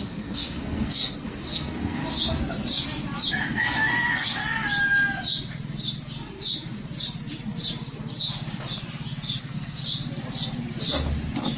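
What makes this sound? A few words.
rooster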